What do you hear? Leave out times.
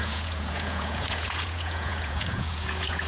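A small dog wading in a shallow stream, its paws splashing the water in short irregular splashes, over the steady trickle of the running creek.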